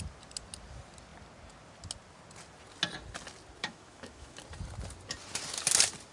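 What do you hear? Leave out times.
Screwdriver working screws out of a sheet-metal electrical meter base: irregular runs of small metallic clicks and scrapes.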